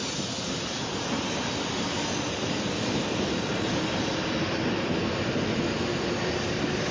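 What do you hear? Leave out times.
E7 series Shinkansen train pulling away and accelerating: a steady running noise with a whine that rises in pitch.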